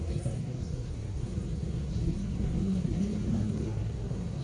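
Low engine hum of passing road traffic, swelling slightly in pitch and loudness in the middle and easing off near the end. A few faint high chirps sound over it.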